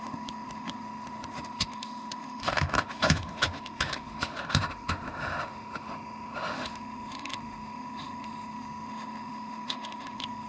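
Clicking and light rattling of a 3D-printed plastic articulated elephant's jointed legs and head being moved in the hand, with a burst of rapid clicks in the middle. A faint steady hum runs underneath.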